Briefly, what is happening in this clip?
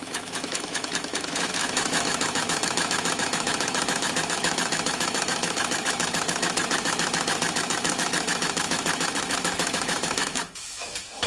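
Electric sewing machine stitching at speed.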